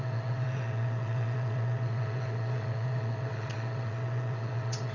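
Steady low electrical hum, with a fainter steady higher tone above it and two faint clicks, one near four seconds in and one near the end.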